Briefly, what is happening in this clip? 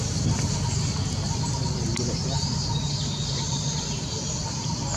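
Outdoor background: a steady low rumble, like distant traffic, under a steady high hiss.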